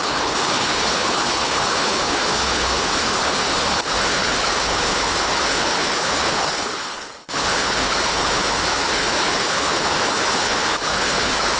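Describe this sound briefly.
Water pouring through the sluices of a canal lock gate as the lock chamber fills, a loud steady rush.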